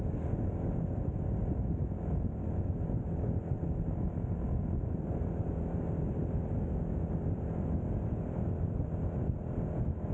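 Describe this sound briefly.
Royal Enfield Meteor 350's single-cylinder engine running steadily at cruising speed on the open road.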